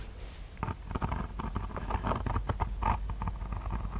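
Soft, quick, irregular clicking and tapping close to the microphone, a rapid patter with no words.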